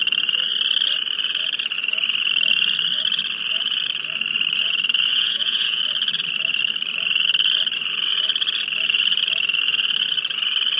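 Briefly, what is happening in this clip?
A dense chorus of frogs calling without pause, many short rising trilled calls overlapping one another.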